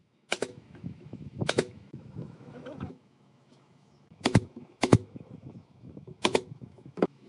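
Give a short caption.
Nail gun firing nails into pine boards, about ten sharp shots at uneven intervals, with the knock and rub of the wood being shifted between shots.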